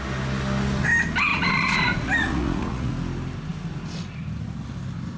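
A rooster crows once, about a second in, a call lasting roughly a second, over a steady low hum.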